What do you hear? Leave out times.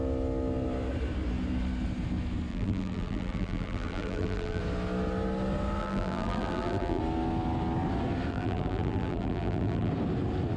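Aprilia Tuono V4 Factory's V4 engine heard onboard, revving hard and climbing in pitch, with a sudden drop at each upshift.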